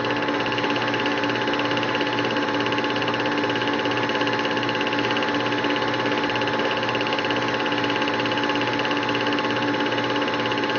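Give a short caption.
Film projector running with a steady mechanical whir and hum, a fine rapid flutter underneath, unchanging throughout.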